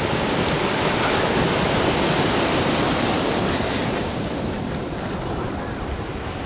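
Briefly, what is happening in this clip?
Ocean surf washing onto a beach.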